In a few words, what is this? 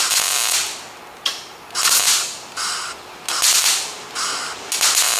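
MIG welder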